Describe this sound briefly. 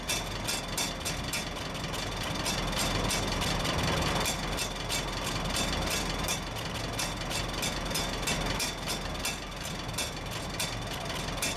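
Farmall Super H's four-cylinder engine idling steadily, heard at the exhaust stack as a fast, even train of exhaust pulses. The hinged rain-cap flap on the stack bobs and flutters in the exhaust flow.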